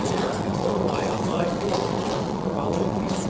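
A person's voice speaking over a steady low hum and background noise.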